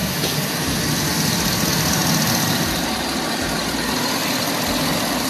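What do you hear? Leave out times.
2009 Chevy Silverado 1500's V8 engine idling steadily, first run after a head gasket replacement and running smoothly.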